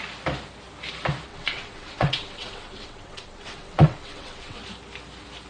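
Bully puppies moving about in a wooden whelping box: faint rustling and scrabbling in the wood-shavings bedding, with a few sharp knocks, the loudest about three and a half seconds in.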